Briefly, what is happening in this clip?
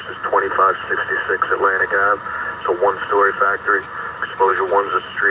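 An emergency-services scanner radio relaying dispatch voice traffic, the voices thin and band-limited.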